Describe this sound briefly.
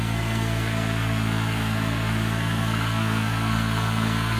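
Fiori Miniload 1200 mini loader's engine running at a steady speed as the loader drives slowly toward the listener, growing gradually louder.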